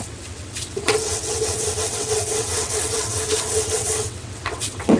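Yellow duster wiping a whiteboard: a steady scrubbing hiss that starts about a second in and stops after about three seconds. A brief louder sound follows near the end.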